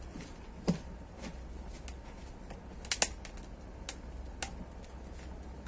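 Wood fire crackling in a steel mangal, with irregular sharp pops and snaps, two of them in quick succession about two and a half seconds in.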